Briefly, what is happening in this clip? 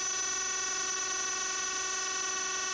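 CNC stone carving router's spindle cutting a stone sculpture turned on a rotary axis: a loud, steady whine of several held tones over the grinding of the cutter in stone.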